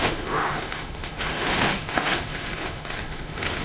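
Plastic packaging bag crinkling faintly in irregular rustles as it is handled.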